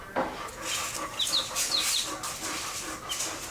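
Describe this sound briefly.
A dog sniffing in short, repeated breaths close to the microphone, with baby chicks giving a few short, falling peeps.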